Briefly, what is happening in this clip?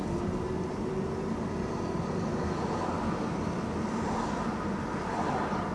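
Steady engine and road noise of a car driving slowly in city traffic, heard from inside the cabin through a dashcam microphone.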